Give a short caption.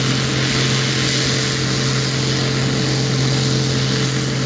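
Case IH 1660 combine running at steady governed speed while harvesting soybeans: a constant, loud diesel engine drone mixed with the hum of the threshing machinery.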